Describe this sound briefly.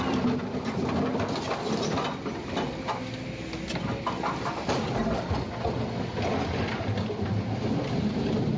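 Kobelco hydraulic crawler excavator working: its diesel engine runs steadily while rock and the steel bucket knock and clatter over and over.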